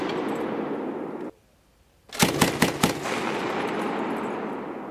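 Mark 19 40mm grenade machine gun firing a burst of about five rounds a little over two seconds in, followed by a long rolling echo that slowly fades. Before it, the echo of an earlier burst cuts off suddenly.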